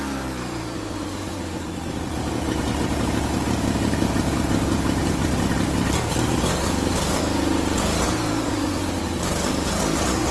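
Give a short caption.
Turbocharged twin-cylinder Briggs & Stratton engine with a blow-through motorcycle carburetor, running and revved up and down several times during a fuel-mixture tuning run with the carb needle set to its richest slot.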